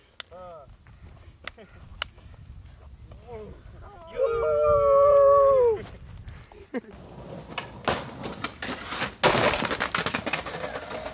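A man lets out a long, loud howling yell, held on one pitch and dropping away at the end, about four and a half seconds in. Before it come a few sharp clicks; in the last four seconds comes a rush of noise with knocks, loudest about nine and a half seconds in.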